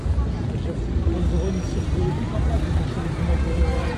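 Street ambience: a constant low rumble with indistinct voices of people nearby.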